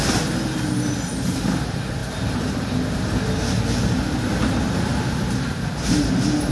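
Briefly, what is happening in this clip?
Heard from inside a moving city bus: the diesel engine and road rumble run steadily, the engine pitch rising and falling several times as the bus speeds up and changes gear.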